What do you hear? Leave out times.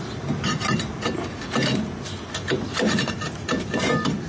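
Rear brake drum of a 2002 Saturn SC2 being slid back over the drum brake shoes and turned by hand: a string of irregular metal scrapes and knocks as the drum rubs against the shoes.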